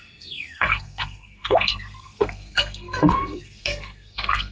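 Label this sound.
pouring water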